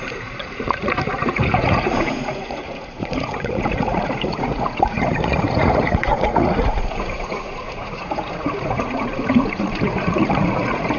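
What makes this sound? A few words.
scuba bubbles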